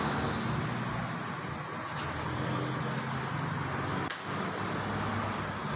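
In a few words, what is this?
engine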